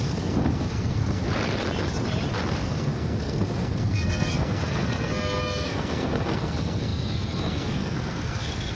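Busy road traffic heard from a moving vehicle: a steady low rumble of engines and tyres, with wind on the microphone. Short pitched vehicle-horn blasts sound around the middle.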